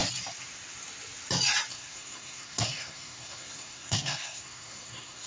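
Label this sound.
stirring in wok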